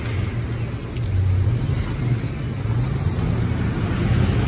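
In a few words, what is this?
pickup truck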